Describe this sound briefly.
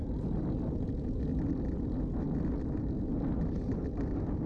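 Steady wind buffeting on a handlebar-mounted camera's microphone as a road bike rolls along at speed, a constant low rushing with no breaks.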